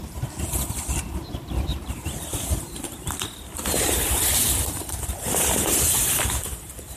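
Mostly near silence, then faint rustling footsteps through tall grass and alfalfa in two stretches starting about four seconds in, with a few light clicks.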